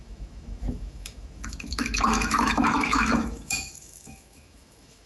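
Paintbrush being rinsed in a glass jar of water to clear out the red gouache: swishing and clinking for about two seconds, ending with a sharp tap that briefly rings, about three and a half seconds in.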